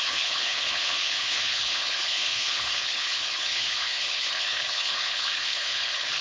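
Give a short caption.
Chicken pieces deep-frying in hot oil in a stainless steel pot: a steady sizzle, with the chicken almost done.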